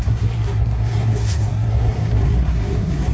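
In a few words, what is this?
rumble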